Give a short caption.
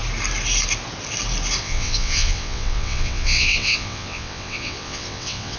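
Gloved hands handling small plastic model train pieces in a foam packaging tray.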